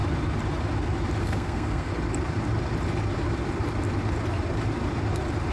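A steady low rumble of outdoor background noise, with a few faint, scattered clicks of a cat chewing dry kibble from a steel bowl.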